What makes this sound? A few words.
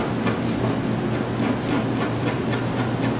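pen on paper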